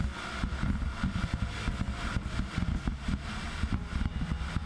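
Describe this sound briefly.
Honda dirt bike engine running under way at speed, with irregular low buffeting and thumps throughout.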